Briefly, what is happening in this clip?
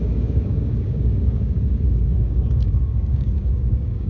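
Airliner noise.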